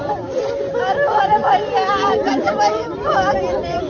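Voices of a crowd of people talking and calling out, with one long, drawn-out wavering voice held under the broken speech.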